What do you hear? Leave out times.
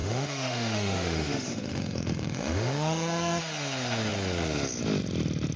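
A Kioritz 24 brush-cutter's small two-stroke engine, running and being revved up and down again and again by hand at the carburettor throttle.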